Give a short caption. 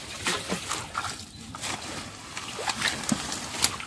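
Shallow muddy water sloshing and splashing as someone wades through it barefoot and pulls up water hyacinth. The plants' stems and leaves rustle and crackle, with a few brief lulls.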